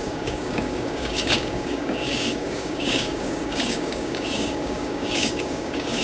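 Electrical cable being tugged through a CNC drag chain: a run of short, irregular scraping and rustling sounds, one or two a second, as the cable jacket slides through the chain links. A faint steady hum lies underneath.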